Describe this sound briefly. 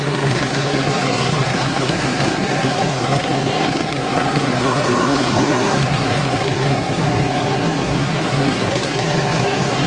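Small petrol go-kart engines running steadily as the karts drive around the track.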